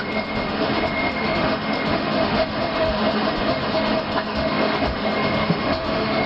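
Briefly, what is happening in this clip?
KitchenAid tilt-head stand mixer running steadily on high speed, beating egg whites and sugar into meringue in a stainless steel bowl.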